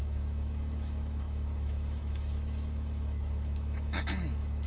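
Mitsubishi Lancer Evolution IX rally car's turbocharged four-cylinder engine idling steadily, heard from inside the cabin, with a brief voice about four seconds in.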